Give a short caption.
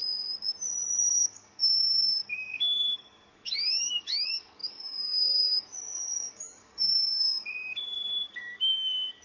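Russian-type domestic canary singing in phrases: sharp downward-sweeping chips.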